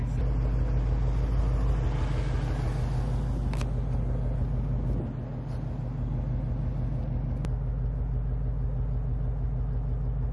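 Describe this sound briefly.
Nissan GT-R R35's twin-turbo V6 idling steadily.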